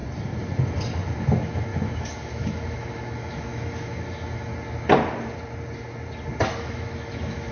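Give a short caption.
Steady factory machinery hum with clattering from a manual pallet jack being wheeled and worked.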